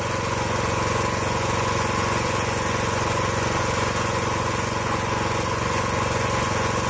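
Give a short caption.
Small gasoline engine driving the hydraulic pump of a dual-cylinder log splitter, running steadily.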